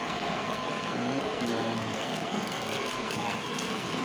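Plastic packaging crinkling and rustling as bundles of plastic-wrapped phone back covers are handled and sorted, with a few small clicks.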